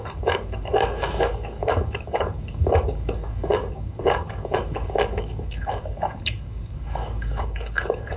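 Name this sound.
chewing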